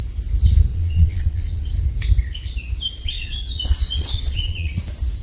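Woodland ambience: a steady high insect drone runs throughout, with birds chirping over it. A low rumble sits underneath, and a few sharp clicks come about three and a half seconds in and again near the end.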